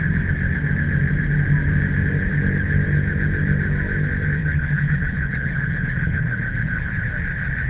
碧湖公園, Taipei City - In the park
In the park, People walking and running, Traffic Sound, Frogs sound
Binaural recordings
Neihu District, Taipei City, Taiwan, 19 March 2014, 19:23